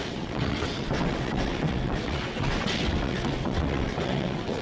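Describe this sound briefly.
Boxing gloves landing in sparring.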